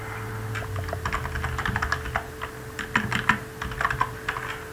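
Typing on a computer keyboard: irregular key clicks that start about a second in, over a faint steady hum.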